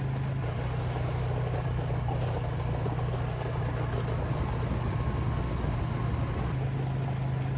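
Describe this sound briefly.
Polaris ATV engine running at a steady speed, a constant low drone.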